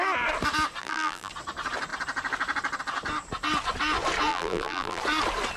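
Loud animal calls from a fight between a baboon and a fish eagle: pitched calls that rise and fall, a fast run of short repeated calls in the middle, then more calls near the end.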